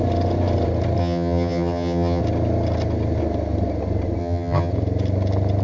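Polaris RZR 900 S side-by-side's twin-cylinder engine running steadily, with scattered clattering and rattling and a sharper knock about four and a half seconds in.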